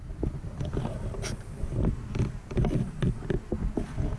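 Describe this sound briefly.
Irregular knocks, clicks and rustling from the camera being handled and set down, over a steady low rumble of wind on the microphone.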